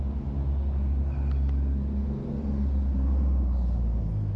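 A motor vehicle's engine running close by in street traffic: a low, loud drone that changes pitch about halfway through and again near the end as it pulls away or shifts gear.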